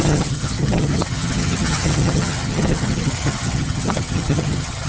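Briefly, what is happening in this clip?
Wind buffeting the microphone of a skier moving downhill: a loud, uneven low rumble, over the hiss of skis sliding on packed snow.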